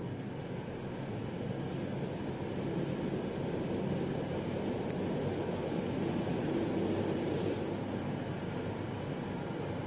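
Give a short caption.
Tatra T6A5 tram running along the track: a steady rumble of wheels on rails with motor hum.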